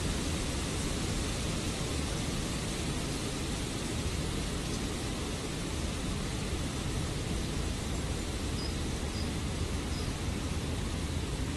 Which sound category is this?
Soundscapes > Nature